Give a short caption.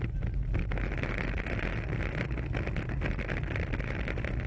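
Wind rushing over a GoPro Hero 3+ microphone on a road bike descending at speed: a loud, steady rumble and rush.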